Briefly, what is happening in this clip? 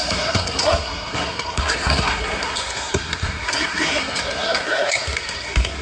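Several basketballs bouncing on a hardwood court, with frequent, irregular dribbles and thuds as players dribble, pass and shoot. It sounds like a large, largely empty arena, with indistinct voices mixed in.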